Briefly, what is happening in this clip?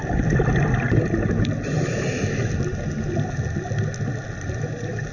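Muffled underwater noise picked up by a camera in its housing on a scuba dive: a steady low rumble of water.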